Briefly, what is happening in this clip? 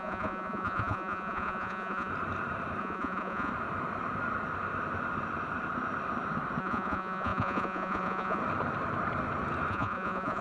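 LGB garden-scale model train running along its track, its electric motor and gearing giving a steady whine over the rattle of the wheels on the rails, with a few clicks.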